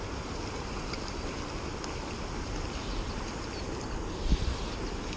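Steady wind and river water noise on a small action-camera microphone, with a dull knock about four and a half seconds in and a couple of smaller ones soon after.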